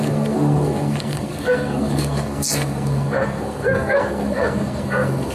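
A dog barking and yelping repeatedly in short, sharp calls, with a low steady hum underneath.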